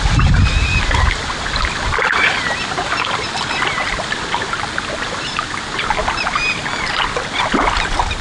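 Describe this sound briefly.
Small waves lapping on a stony shore, with irregular low gusts of wind on the microphone and scattered short bird chirps.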